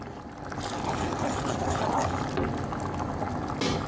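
Cooking oil with ginger-garlic paste and ground spices bubbling gently in a frying pan. Two sharp knocks sound against the pan, about two and a half seconds in and again near the end.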